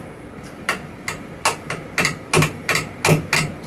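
Front-panel switch on an antique vacuum-tube RF generator being clicked repeatedly by hand through its positions: about a dozen sharp clicks, two to three a second, some in quick pairs.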